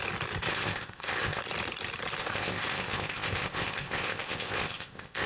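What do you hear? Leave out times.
Plastic squishy packaging crinkling and crackling under close handling, a dense run of small irregular crackles, as the bag is squeezed around an oversized squishy and pressed shut.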